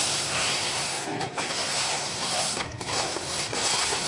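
Red plastic party cups sliding and scraping across a wooden tabletop as they are shuffled quickly, a continuous rasping rub.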